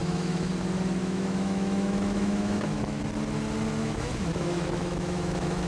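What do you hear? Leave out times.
Mazda MX-5 production race car's four-cylinder engine at racing speed, heard from inside the cockpit: the pitch climbs through each gear and falls at each shift, several times over.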